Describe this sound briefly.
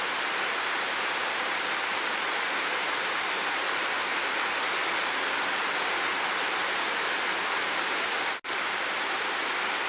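Heavy rain falling steadily, with rainwater pouring off a roof edge, an even rush of water.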